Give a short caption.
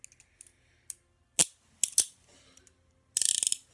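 Metal hinged handcuffs being worked by hand, the cuff arms clicking through their ratchets. Single sharp clicks are scattered through.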